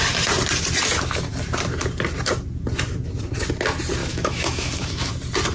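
Paper banknotes rustling and flicking as bills are handled and stacked by hand: a string of short, crisp rustles and snaps.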